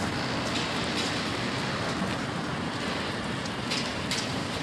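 Steady hiss of outdoor city street ambience heard while walking along the pavement, with a couple of faint clicks about four seconds in.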